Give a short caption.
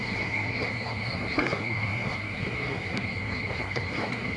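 Crickets trilling in a steady, unbroken night chorus, with a few short clicks and crunches as crispy fried frog is eaten.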